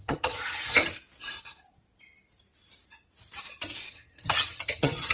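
Spoon stirring and scraping melting dark chocolate in a small stainless steel saucepan set in a pot of hot water, with faint metal clinks against the pan. The stirring pauses for a second or so midway, then resumes.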